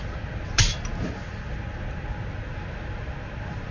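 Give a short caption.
Cordless drill-driver run in short trigger bursts, driving screws through a metal drawer runner into a chipboard cabinet side.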